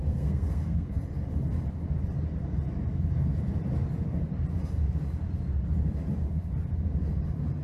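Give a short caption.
Class 321 electric multiple unit running along the track, heard from inside the carriage: a steady low rumble of wheels and carriage.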